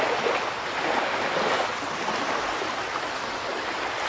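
A steady rushing noise like running water, an even hiss with no pitch or rhythm.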